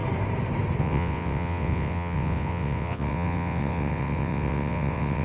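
Small go-kart engines running steadily at idle, with a low, even engine noise. The sound drops out briefly a little over two and a half seconds in.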